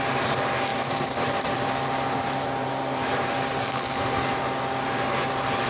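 Bissell PowerLifter vacuum cleaner running steadily with a constant motor whine, its hose sucking up sand and small beads from a shag rug, with several short gritty rattles as debris goes up the hose.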